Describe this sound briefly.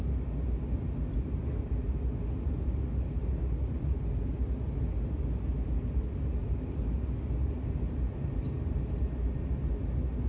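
Steady low cabin roar inside an Airbus A320 in flight, from the jet engines and airflow, heard at a window seat over the wing.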